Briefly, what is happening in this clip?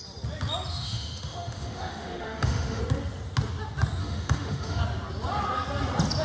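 Basketball game on a hardwood gym court.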